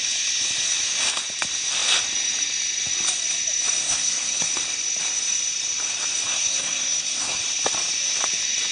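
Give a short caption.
Steady high-pitched drone of forest insects, several shrill tones held throughout, with footsteps crunching and rustling through dry leaf litter on a trail.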